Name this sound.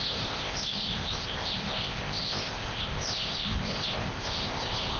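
rain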